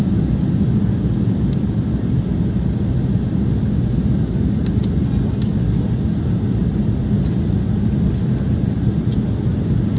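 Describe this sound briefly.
Steady low cabin drone of an Embraer 190 airliner in flight, heard from inside the cabin: airflow noise and the hum of its GE CF34-10E turbofan engines, unchanging throughout.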